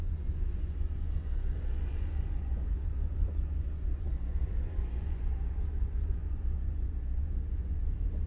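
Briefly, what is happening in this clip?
Toyota Supra's engine idling with a steady low rumble, heard from inside the cabin.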